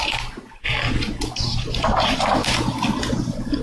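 Pages of a hardcover picture book being turned and handled: soft paper rustling with light clicks and ticks, over a low steady hum.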